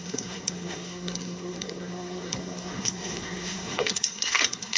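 A steady low hum with a few faint higher tones, then, about four seconds in, a short run of sharp clicks and knocks from handling a Benjamin Trail Nitro Piston 2 air rifle.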